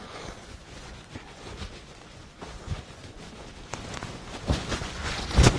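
Hoofbeats of a horse moving over the soft sand footing of an indoor arena, soft scattered knocks that grow busier toward the end, with a louder thump near the end.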